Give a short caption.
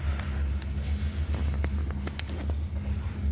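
Steady low rumble of a passing freight train heard through a closed hotel window, between blasts of its horn, with scattered sharp clicks.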